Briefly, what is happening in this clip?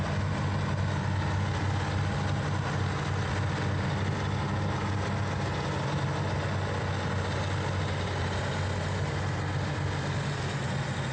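New Holland 2100 self-propelled forage harvester running steadily while chopping sorghum, its diesel engine and chopping gear at work.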